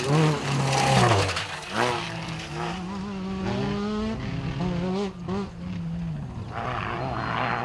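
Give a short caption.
Off-road race vehicles passing on a dirt course, their engines revving up and falling back through gear changes as each one comes through.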